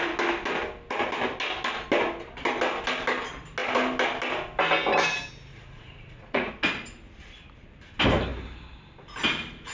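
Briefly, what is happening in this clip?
Dented yellow sheet-metal panel from a Caterpillar 320GC excavator, handled and flexed by hand on a steel plate: irregular clattering and scraping of metal on metal in clusters.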